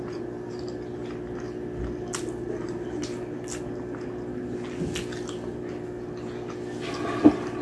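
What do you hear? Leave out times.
Close-up eating sounds of a person chewing, with wet lip smacks and small mouth clicks, over a steady low hum.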